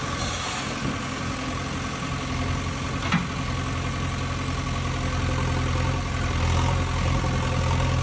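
A vehicle engine idling steadily with a low hum, and a single sharp click about three and a half seconds in.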